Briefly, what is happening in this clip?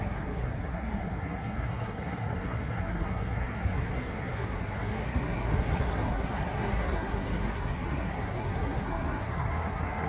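Steady road traffic noise from cars on an elevated riverside expressway and bridge.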